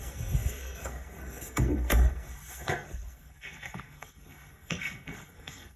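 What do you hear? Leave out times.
A few knocks and thumps with light rustling as a person moves through an entryway with a shopping bag and steps into slippers on a tiled floor.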